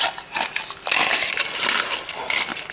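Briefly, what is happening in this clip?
Thin sheets of ice being bitten and chewed: a dense, irregular run of sharp cracks and crunches that starts suddenly, with a few louder bursts of snapping where fresh bites are taken.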